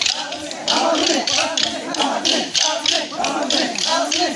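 Tonya Khel dance sticks clacking together in a steady rhythm of about four strikes a second, with a group of voices chanting along.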